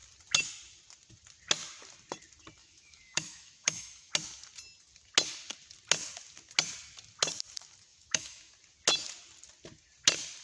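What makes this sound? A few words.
machete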